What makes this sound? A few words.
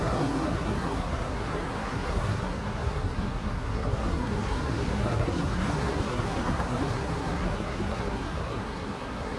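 waves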